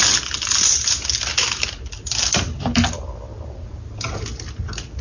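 Clothes hangers clicking and clattering against one another and the closet rod as they are handled. The clicks come thick and fast for about three seconds, then thin out to a few scattered ones.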